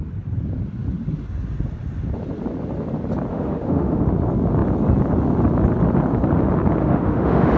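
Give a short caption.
Wind buffeting the microphone.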